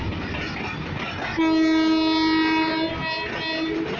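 Freight wagons running past at speed with steady rolling noise. About one and a half seconds in, a diesel locomotive's multi-note air horn sounds loudly for about two seconds, with part of the chord carrying on for about another second.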